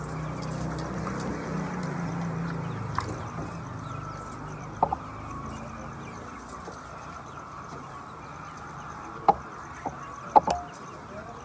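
A large flock of chickens clucking and murmuring together, with a few sharp single calls standing out, the loudest near the end.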